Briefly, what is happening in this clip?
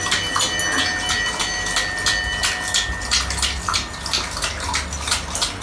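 A dog lapping water from a bowl.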